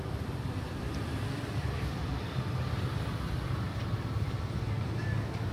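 City road traffic: a steady low rumble of vehicles running past on a busy street.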